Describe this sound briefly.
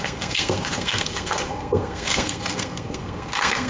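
Plastic cling wrap crinkling and crackling as it is stretched over a bowl and pressed down around the rim.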